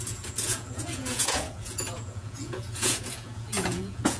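A metal utensil clinking and scraping against a frying pan heaped with sautéing water spinach, then a metal lid set down on the pan with several sharp clinks.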